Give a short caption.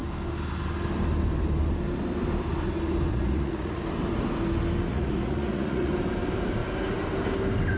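Hyundai 140LC-7 crawler excavator's diesel engine running under load while it digs, with knocks and clanks from the bucket working soil and swinging loads to a dump truck.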